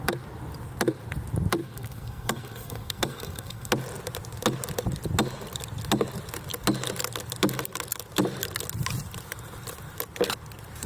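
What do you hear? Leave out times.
Red oak log splitting open along a crack held with wooden wedges.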